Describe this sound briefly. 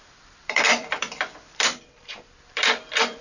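Metal clinks and knocks of a spanner and a sharpened circular saw blade being fitted on a table saw's arbor, one knock ringing briefly.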